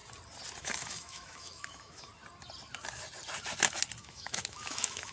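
A knife blade cutting and scraping at the plastic wrapping around a potted sapling's stem and bag: scattered small clicks and plastic crinkling, busier in the second half, with one sharper click about three and a half seconds in.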